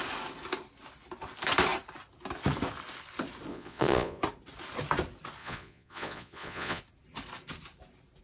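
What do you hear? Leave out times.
Plastic cling wrap being pulled from its box and crinkled as it is stretched and pressed over a metal tray, with scattered rustling and irregular sharp clicks and knocks.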